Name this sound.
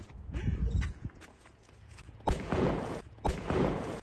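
firecracker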